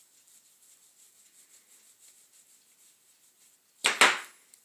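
Hands shaping a ball of bread dough into a hamburger bun, faint rubbing and tucking of the dough, with one short, louder scuff about three and a half seconds in.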